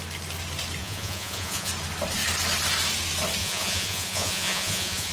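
Food sizzling in a hot wok: a crackling, hissing fry with scattered pops, growing louder for a second or so about halfway through, over a steady low hum.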